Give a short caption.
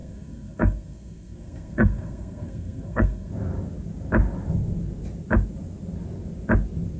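Ticking sound of a Samsung QLED TV's 'Gravity' ambient mode.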